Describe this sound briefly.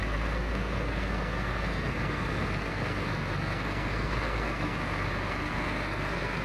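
Hino three-axle dump truck's diesel engine running steadily at low revs as the truck creeps forward on a dirt lane.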